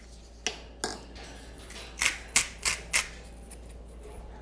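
Salt being dispensed over the omelette in a series of short, crisp rasps: two single strokes in the first second, then four quick ones close together in the middle.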